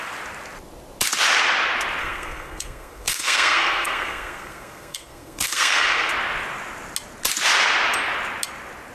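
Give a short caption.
Semi-automatic 300 Blackout AR-style rifle (Noveske N4) firing 150-grain Fiocchi supersonic rounds through a Q Trash Panda titanium suppressor.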